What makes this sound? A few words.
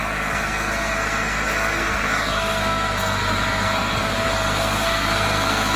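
tractor engine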